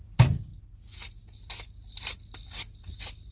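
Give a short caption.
Scattered clicks, knocks and scrapes of objects being handled, over a steady low hum.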